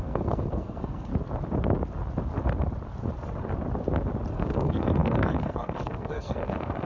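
Wind buffeting the microphone: a loud, uneven rumble that rises and falls with the gusts, heaviest about four and a half seconds in.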